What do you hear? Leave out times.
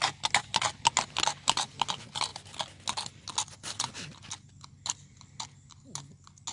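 Hoofbeats of a Tennessee Walking Horse in its four-beat saddle gait on a gravel road: a quick, even clip-clop.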